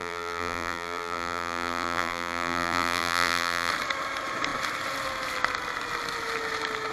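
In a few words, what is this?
kart engine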